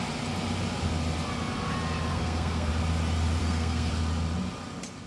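A steady, low mechanical hum like a motor or engine running, fading out near the end.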